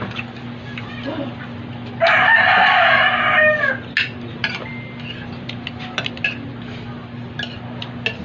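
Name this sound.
rooster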